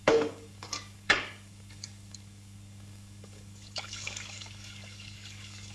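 Two clanks of metal kitchen pots being handled, about a second apart, then milk being poured from a jug into a pot, a splashing pour that tails off.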